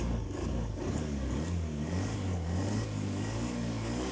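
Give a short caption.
Honda BeAT scooter's single-cylinder engine idling.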